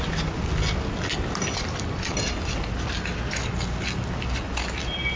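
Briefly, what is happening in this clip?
Footsteps crunching irregularly on a dry dirt path scattered with dead leaves, over a steady low rumble.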